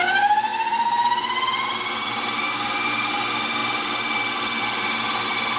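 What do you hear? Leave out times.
Electric mixer running steadily while it beats cream-cheese and sour-cream cheesecake batter.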